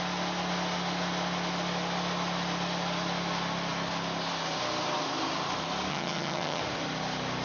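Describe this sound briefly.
Small engine-driven chaff cutter running steadily at speed while chopping dry elephant grass.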